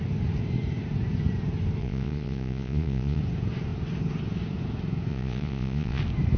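A steady low rumble throughout, with a brief faint higher sound about six seconds in.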